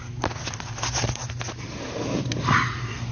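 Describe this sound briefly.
Handling noise: scattered light clicks and rustles from hands and a handheld camera moving around wiring and plastic trim under a car's dashboard.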